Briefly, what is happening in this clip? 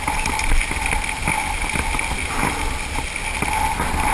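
Mountain bike riding over gravel singletrack: tyres crunching on loose stones, the bike rattling over bumps, and wind buffeting the camera microphone, with a hum that swells and fades.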